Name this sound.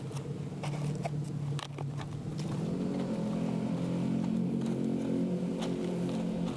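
engine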